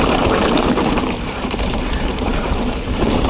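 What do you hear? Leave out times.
Mountain bike rolling over a rocky dirt trail: tyres crunching on gravel and loose stones, with constant small rattles and knocks from the bike over the bumps.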